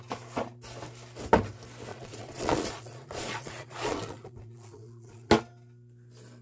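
Cardboard packaging rustling and scraping as a boxed hand pump and its cardboard inserts are pulled from a shipping carton, with two sharp knocks, one about one and a half seconds in and a louder one about five and a half seconds in.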